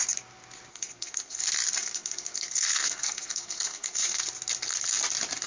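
Foil wrapper of a 2012 Bowman Platinum baseball card pack being torn open and crumpled by hand, in a string of short bursts, the loudest about two and a half and four and a half seconds in.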